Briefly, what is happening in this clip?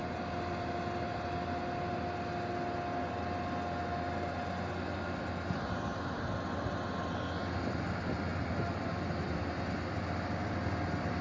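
A convoy of heavy lorries' diesel engines running together under load in a steady, continuous din that grows slightly louder.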